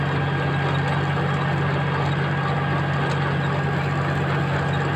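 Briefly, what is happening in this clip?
John Deere 5105 tractor's three-cylinder diesel engine running steadily under load, heard from the driver's seat, as it drives a rotavator tilling dry soil.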